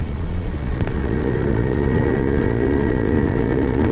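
TerraMaster F2 NAS cooling fan spinning up from its low setting to maximum after a click about a second in: a steady whir that grows gradually louder, with a thin whine coming in.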